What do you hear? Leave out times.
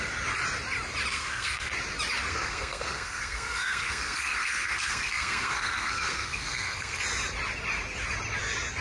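A large flock of corvids circling overhead and calling all at once, a dense, unbroken chorus of overlapping caws.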